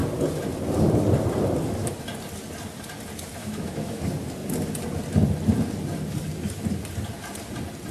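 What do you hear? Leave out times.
Steady rain with a long roll of thunder.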